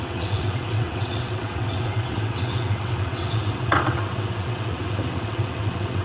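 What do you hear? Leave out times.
A steady low mechanical hum, like a motor or fan running.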